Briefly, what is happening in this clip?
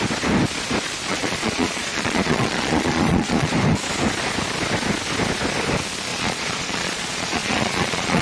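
Mascletà firecrackers going off in a dense, unbroken barrage of rapid bangs.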